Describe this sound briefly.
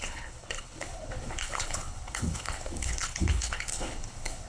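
Close handling noise of fingers squeezing and pulling at a small piece of white lightweight modelling clay.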